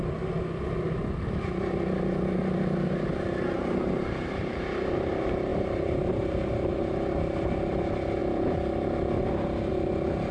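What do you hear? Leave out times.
Motorcycle engine running under way with the rush of wind and road noise.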